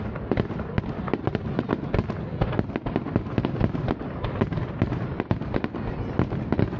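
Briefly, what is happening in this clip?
Aerial fireworks shells bursting in a rapid barrage during the show's finale.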